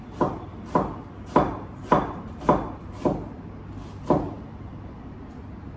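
Kitchen knife chopping on a cutting board: seven sharp chops about half a second apart, the last after a slightly longer gap, then they stop.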